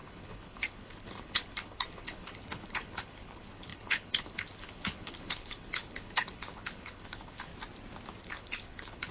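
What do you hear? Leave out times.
Bengal kitten, about six weeks old, suckling from a bottle nipple.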